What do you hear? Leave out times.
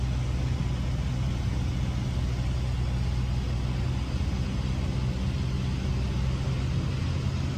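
Cessna 150's four-cylinder Continental O-200 engine and propeller droning steadily in cruise, with a rushing hiss of air over the airframe.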